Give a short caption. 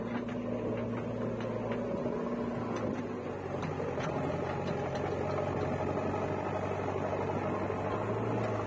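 JCB 3DX backhoe loader's diesel engine running under working load, its engine note rising and falling as the machine digs and moves.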